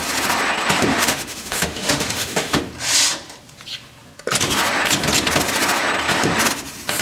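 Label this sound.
banding machine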